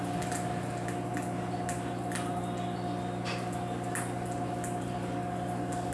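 Vinyl LP playing the silent groove between tracks: faint surface crackle and ticks over a steady low hum, with a louder pop that comes back about every two seconds.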